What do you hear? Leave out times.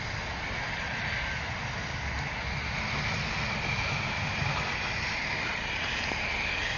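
Homemade RC crawler with 3D-printed front skis driving through snow: its motor and gears whine steadily, swelling and fading as it drives.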